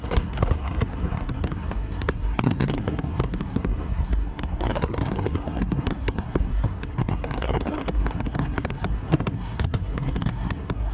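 Fireworks display: aerial shells bursting in a rapid, continuous string of bangs and crackles, several a second, over a steady low rumble.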